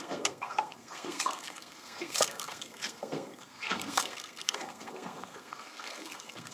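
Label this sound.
water lapping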